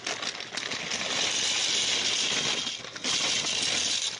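Dry egg noodles pouring out of a plastic bag into a pot, a dense rustling clatter of the pasta sliding and landing, louder again about three seconds in.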